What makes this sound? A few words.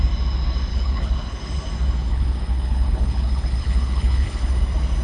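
train wheels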